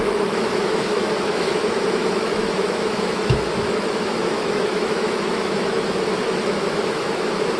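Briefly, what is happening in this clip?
Steady, unbroken buzzing of a clustered mass of honey bees confined in plastic package cages.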